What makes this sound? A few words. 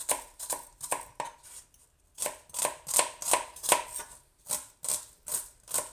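knife chopping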